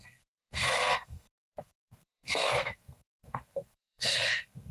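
A person breathing out three times while exercising, evenly spaced about every second and a half, each breath a short hiss with silence between.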